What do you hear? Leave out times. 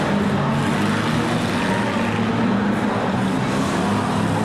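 Several banger-racing cars' engines running together as they race around the track, a steady mix of engine and tyre noise.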